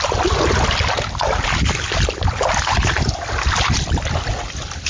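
Splashing and sloshing of a person wading into and paddling in a shallow, stony river, irregular throughout, with wind buffeting the microphone.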